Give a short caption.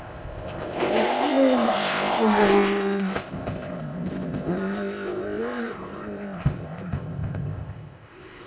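Ford Fiesta RS WRC rally car passing at speed on gravel, its turbocharged four-cylinder engine revving up and down through quick gear changes.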